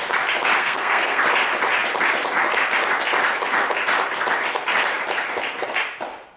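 Applause: many quick hand claps that fade out about six seconds in.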